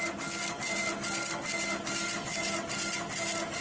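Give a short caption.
Laser engraving machine raster-engraving a stone slab.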